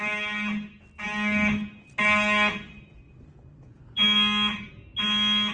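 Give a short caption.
Fire alarm horns sounding the temporal-three evacuation pattern: three buzzy blasts.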